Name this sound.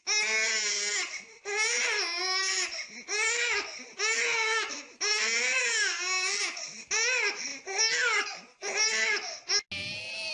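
baby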